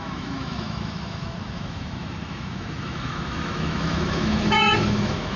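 A vehicle passing on the road, its engine growing louder, then one short horn toot about four and a half seconds in.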